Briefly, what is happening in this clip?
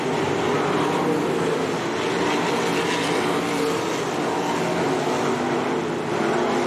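A field of 305 sprint cars racing on a dirt oval: several V8 engines running hard at once, their sound overlapping into one steady, loud noise.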